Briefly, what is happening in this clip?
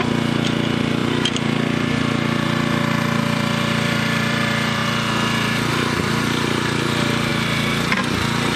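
The small engine of a Central Machinery towable backhoe runs steadily while the boom and bucket dig, with a few short sharp knocks along the way.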